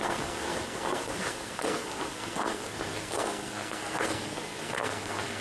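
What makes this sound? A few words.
footsteps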